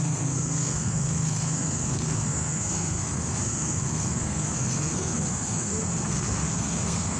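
Steady outdoor background noise: a constant high-pitched hiss over a low hum, with faint small rustles and no distinct sound events.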